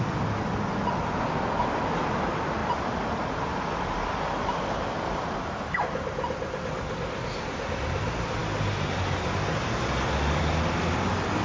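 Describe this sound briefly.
Road traffic on a busy street: a steady wash of tyre and road noise, with the engines of passing cars swelling and fading by turns.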